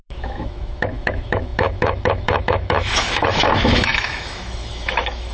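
Steel claw hammer striking a CO2 cartridge on a deck again and again, about four sharp blows a second with a short metallic ring, some dozen strikes in all, trying to puncture the cartridge.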